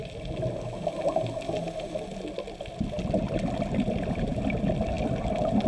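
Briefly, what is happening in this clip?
Underwater sound of a scuba diver breathing through a regulator.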